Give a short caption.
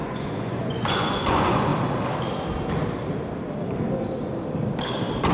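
A 40x20 handball rally.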